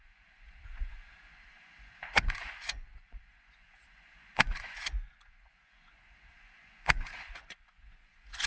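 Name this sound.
shotgun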